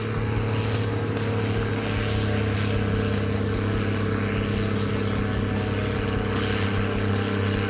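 Diesel tractor engine running at a steady speed: a constant drone whose pitch does not change.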